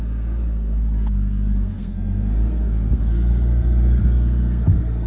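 Car engine running steadily, a low hum heard from inside the cabin, with a single light knock about four and a half seconds in.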